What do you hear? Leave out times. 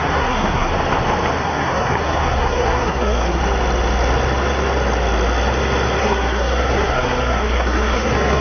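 Shantui crawler bulldozer's diesel engine working under load as it pushes soil, a steady heavy-machinery din whose low rumble swells and eases.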